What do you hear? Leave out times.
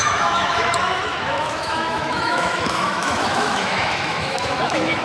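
Indoor volleyball rally in a large sports hall: players' voices calling and chattering, with sharp slaps of the ball being struck.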